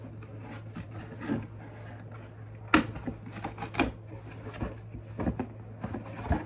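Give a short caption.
Cardboard shipping box being handled and opened by hand: a string of scrapes, rubs and light knocks on the cardboard.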